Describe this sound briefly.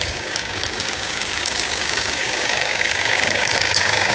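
H0-scale model diesel locomotives and their trains running on model railway track: small electric motors whirring and wheels clicking along the rails.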